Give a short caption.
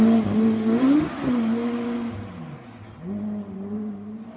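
Ford Escort Mk2 RS rally car driven hard, its engine revving with the pitch climbing and dropping through the gears.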